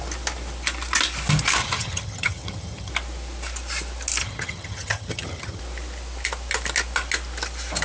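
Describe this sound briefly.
Scattered clicks and light taps of a personal cassette player's plastic casing and small parts being handled and taken apart on a workbench.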